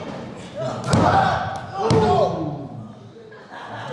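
Two sharp slaps on the canvas of a wrestling ring, about a second apart, each with a short shout.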